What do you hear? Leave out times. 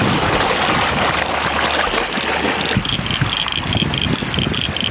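Rainwater runoff rushing along a grassy drainage channel, with wind rumbling on the microphone.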